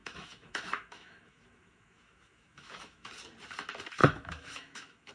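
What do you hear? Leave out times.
A tarot deck being shuffled by hand: a run of quick papery flicks and slaps of cards.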